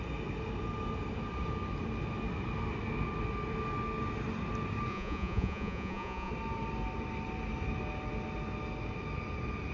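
Electric multiple-unit train pulling slowly away along the far platform: a steady low rumble with the whine of its traction motors, a few new whining tones joining in over the second half.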